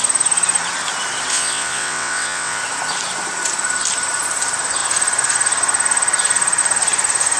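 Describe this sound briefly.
Insects trilling.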